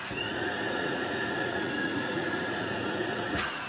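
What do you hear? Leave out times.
Tineco Pure One S11 cordless vacuum motor running in handheld form, changing speed several times.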